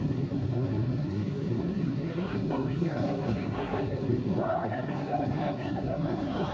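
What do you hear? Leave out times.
Steady low rushing of the fast-flowing Bhagirathi river, loud throughout.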